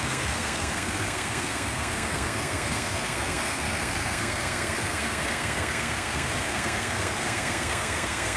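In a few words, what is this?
spillway water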